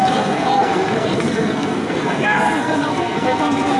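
A stadium crowd cheering and shouting, many voices at once, holding at a steady level.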